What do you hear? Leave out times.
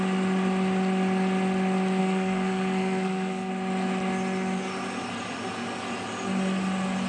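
CNC milling machine's end mill cutting a pocket in a cast iron block, running dry.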